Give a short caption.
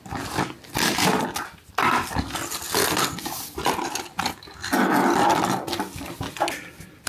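Plastic blister packs of fishing lures being handled on a wooden table: an irregular series of clicks, clacks and crinkling rustles.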